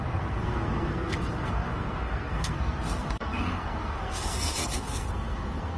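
Someone eating cold noodles with metal chopsticks: a couple of light clicks, and a short hissing slurp about four seconds in. A steady low background rumble runs underneath.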